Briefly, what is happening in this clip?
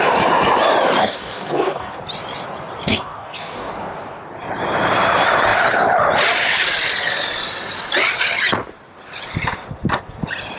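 Arrma Kraton 6S brushless electric RC monster truck being driven hard: two long swells of motor and tyre noise as it runs past.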